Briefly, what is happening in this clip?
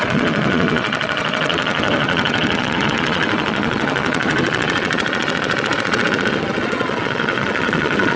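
Single-cylinder diesel engines of Kubota two-wheel walking tractors running steadily under load as they pull trailers loaded with rice sacks through mud.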